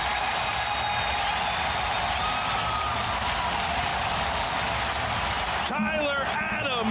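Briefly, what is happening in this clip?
Stadium crowd noise from a televised soccer match: a steady crowd din with individual voices rising and falling above it, and a broadcast commentator speaking at times.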